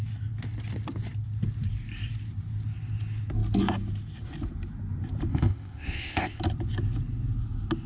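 Scattered clicks, knocks and rustles of hands working a wire and a nylon zip tie into place in a cramped footwell, over a steady low hum.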